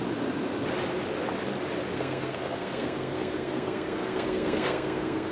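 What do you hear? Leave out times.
Outboard engines running at speed, with water rushing and spray as a center-console boat crosses choppy inlet water.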